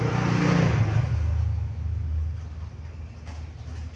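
A motor vehicle passing close by: its engine note falls in pitch and is loudest about a second in, then a low steady engine hum carries on.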